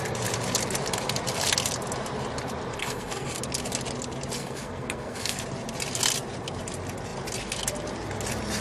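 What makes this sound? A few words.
street ambience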